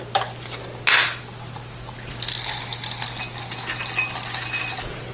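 A container lid twisted open with a couple of small clicks, then one sharp snap about half a second in. Dry food is then poured from a small jar into a mixing bowl, a soft rattling rustle lasting a couple of seconds.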